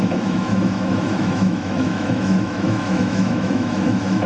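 Commercial planetary mixer running steadily, its motor and gearing humming as the hook kneads stiff egg pasta dough in the steel bowl.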